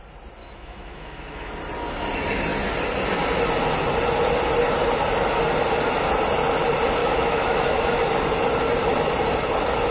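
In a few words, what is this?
freight train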